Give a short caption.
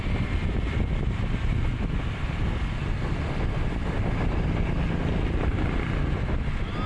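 Motorcycle engine running at road speed, with wind buffeting the microphone.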